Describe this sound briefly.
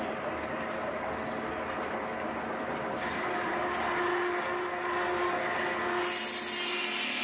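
Circle sawmill's large circular blade spinning.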